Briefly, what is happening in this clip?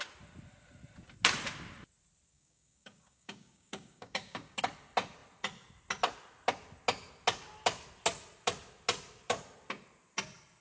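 Hand hammer nailing boards onto timber roof framing: two heavy knocks.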